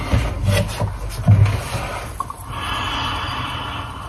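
A glass of cola is handled with a few soft knocks, then a long steady sniff through the nose near the end as the cola is smelled.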